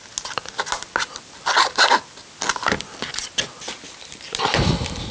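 Plastic spatula and scraper working a thick two-part epoxy wood-repair paste on a plastic mixing board, in short irregular scraping strokes that are strongest about four seconds in.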